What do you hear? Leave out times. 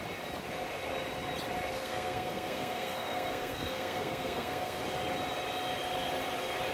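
Concrete mixer trucks and a concrete pump running together: a loud, steady mechanical din with a constant high whine.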